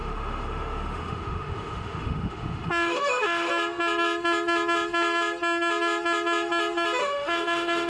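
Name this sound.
truck horn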